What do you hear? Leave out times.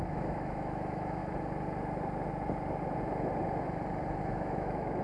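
Underbone moped riding along, its small engine humming under heavy wind buffeting on the microphone.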